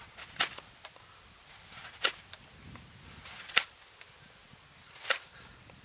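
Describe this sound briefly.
Fixed-blade knife shaving green wood with the knee lever.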